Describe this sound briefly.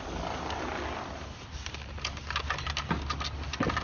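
Handling noise from a phone being carried: its microphone brushing and rubbing against a leather jacket, with scattered clicks and knocks.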